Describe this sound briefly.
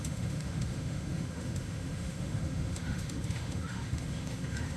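Soft rustling of a towel and fleece baby clothes being rubbed and handled on a baby monkey, over a steady low rumble.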